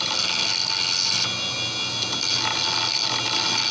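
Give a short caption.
Bench grinder's abrasive wheel grinding a steel pinion gear held against it by hand.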